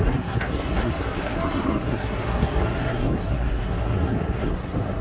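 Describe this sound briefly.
Pickup truck engine running at a low, even speed as the truck rolls slowly over the sand, a steady drone heard from inside the cab.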